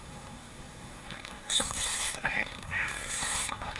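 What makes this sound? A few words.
fishing reel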